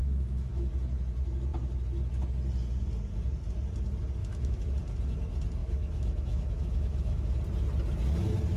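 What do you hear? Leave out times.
Old pickup truck's engine running steadily as the truck drives slowly, heard from a camera on its hood.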